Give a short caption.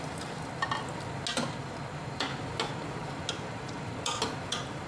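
A steel ladle stirring kofta curry in an aluminium pot, clinking sharply against the pot again and again, over a steady low background noise. Water is poured into the curry from a bowl.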